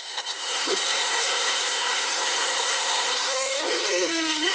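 CNC mill tapping an M5 thread in a bicycle hub shell's disc flange, with coolant hissing as it sprays against the enclosure door. A machine whine drops in pitch about three and a half seconds in, and the noise dips briefly near the end.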